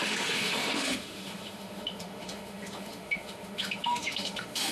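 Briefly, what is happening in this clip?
National electric bidet toilet seat's washing nozzle spraying water into the bowl.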